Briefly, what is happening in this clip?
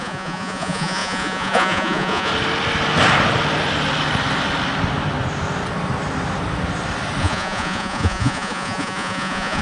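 Demolition excavator's diesel engine running steadily while its hydraulic grab works the wreckage, with sharp crashes of debris.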